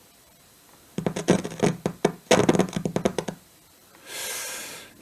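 Lawo V976/18 preamplifier crackling and spitting in a dense run of bursts mixed with hum, for about two seconds, as its control shaft is nudged with a plastic tool: an intermittent contact that the repairer doubts is a dry solder joint. A soft hissing rush follows near the end.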